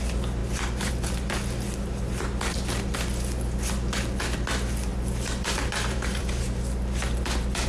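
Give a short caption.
A deck of tarot cards shuffled by hand: irregular soft snaps and taps of cards slipping against each other, over a faint steady low hum.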